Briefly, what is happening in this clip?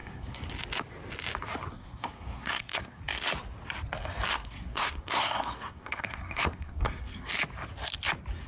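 Morakniv knife slicing a raw potato into wedges on a thin plastic cutting mat: a run of irregular crisp cuts, with the blade clicking against the mat.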